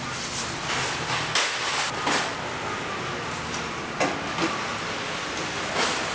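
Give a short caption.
Shopping cart rolling and rattling, with several sharp knocks as it goes over bumps, over a steady hiss.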